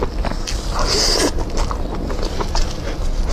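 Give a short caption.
Close-miked chewing and biting of spice-coated skewered food, full of wet mouth clicks.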